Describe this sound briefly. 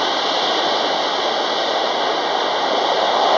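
Rough sea waves breaking and washing up a pebble beach, the surf rising and falling in slow surges.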